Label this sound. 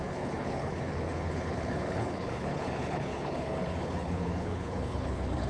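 wood chipper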